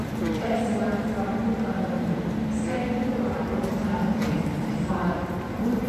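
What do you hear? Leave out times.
Train station concourse ambience.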